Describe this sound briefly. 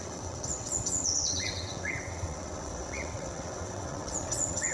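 Recorded birdsong played through a hall's speakers.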